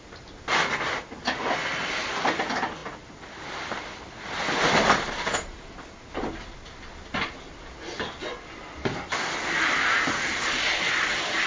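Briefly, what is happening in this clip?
Large canvas sun shade rustling in irregular swishes as it is pulled down onto a table.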